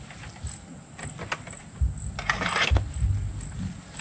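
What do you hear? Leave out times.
Wire-mesh snake trap being handled.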